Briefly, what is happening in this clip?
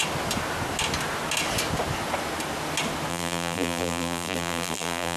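Irregular light clicks and taps from a storm window being handled and fitted into its frame, over a steady low hum.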